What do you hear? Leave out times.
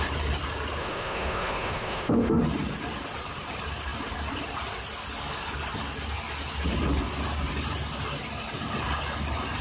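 Onion and tomato curry base sizzling steadily in oil in a frying pan, with a wooden spatula knocking and scraping against the pan a few times.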